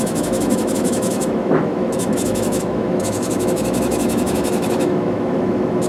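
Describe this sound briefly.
Carbothello chalk-pastel pencil stroking on textured pastel paper.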